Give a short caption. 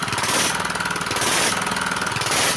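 R180 single-cylinder horizontal diesel engine running at a steady idle with a fast, even pulse.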